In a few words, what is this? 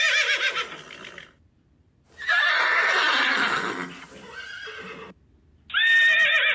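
horse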